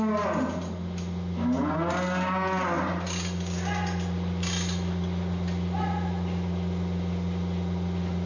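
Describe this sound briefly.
Holstein dairy cows mooing.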